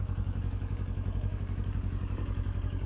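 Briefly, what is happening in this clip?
Kawasaki Ninja sport bike's engine idling steadily with an even low pulse.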